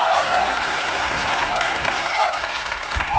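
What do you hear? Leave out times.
Studio audience applauding.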